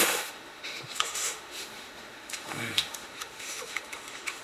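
Close-miked slurp of glass noodles sucked up from a small dish, right at the start, then wet chewing with scattered small clicks of chopsticks on the dish.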